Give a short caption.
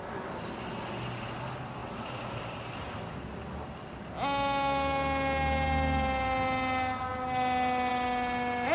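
Fire engine leaving its station on an emergency call.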